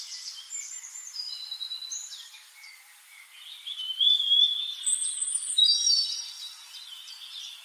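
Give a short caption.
Several songbirds singing at once.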